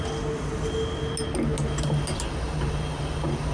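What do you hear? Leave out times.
Scattered light clicks and clinks.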